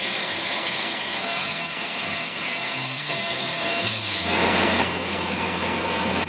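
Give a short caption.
Table saw ripping a hardwood board lengthwise.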